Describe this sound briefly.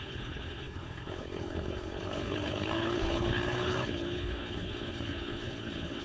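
Motorcycle engine running under way.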